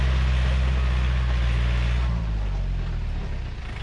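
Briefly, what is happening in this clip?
Yanmar EF514T tractor's diesel engine running steadily.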